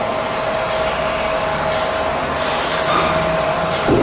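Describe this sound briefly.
Marker writing on a whiteboard over a steady low hum and hiss of room noise.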